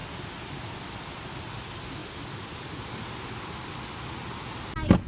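Steady, even rush of water pouring over a small stone weir into a rocky stream. It cuts off near the end, followed by a single sharp thump.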